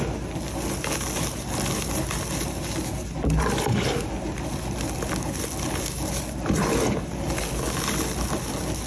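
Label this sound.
chalk powder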